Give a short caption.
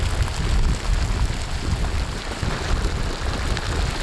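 Hot sulphur spring water gushing and splashing over its mineral-crusted mound, a steady rushing hiss like heavy rain. Low rumbles of wind on the microphone come and go.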